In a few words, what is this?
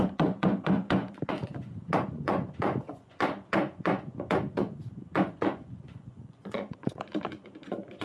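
mallet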